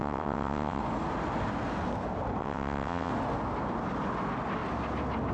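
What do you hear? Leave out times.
Southern Railway Merchant Navy class three-cylinder steam locomotive 35028 Clan Line working away with its train, a steady noise of exhaust and coaches rolling on the rails.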